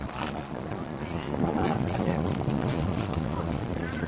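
Wind buffeting the camcorder microphone as a low rumble that grows louder about halfway through, with faint voices.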